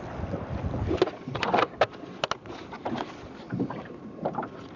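A low steady rumble that cuts off about a second in, followed by scattered sharp knocks and clicks of handling in a small open fishing boat.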